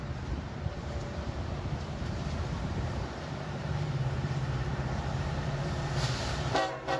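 Norfolk Southern diesel freight locomotives running as the train approaches, a steady low engine drone that grows stronger about halfway through. Near the end comes a short, loud pitched sound, broken once.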